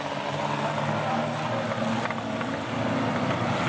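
A pack of Reliant Robin three-wheeler racing cars running together around an oval track, their engines making a steady, loud, overlapping engine note.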